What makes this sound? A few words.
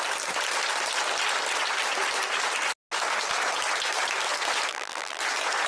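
audience applause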